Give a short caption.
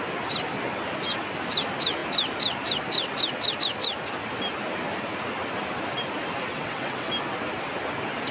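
Scaly-breasted munia nestlings begging to be fed.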